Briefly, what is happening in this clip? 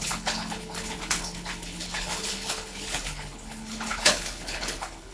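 An egg frying in hot oil in a wok, the oil crackling and spitting with irregular small pops.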